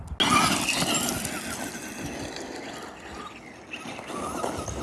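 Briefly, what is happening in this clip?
Electric RC truck (Traxxas Rustler) driving on loose gravel: motor whine rising as it accelerates, with tyres spraying stones.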